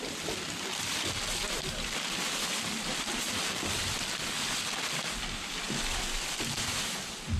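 The fabric of a one-pole tent rustling as it is pulled, shaken out and spread by hand, a crinkly hiss that swells and fades with each handful. A few low thumps come near the end.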